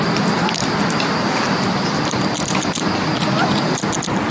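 A squirrel handling the camera right at the microphone: short, sharp clicks and scratches in quick clusters from about two seconds in.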